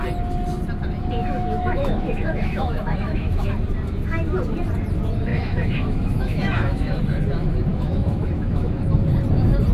Putuo District, Shanghai - Line 4 (Shanghai Metro)
from Caoyang Road Station to Zhongshan Park Station, Broadcasting messages on the train, Binaural recording, Zoom H6+ Soundman OKM II
Shanghai, China, 23 November 2013